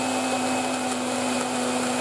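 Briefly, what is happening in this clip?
Morphy Richards Easy Blend personal blender, its 300-watt motor and stainless steel blades running steadily on the high setting while blending milk, raspberries, ice cubes and yoghurt into a smoothie.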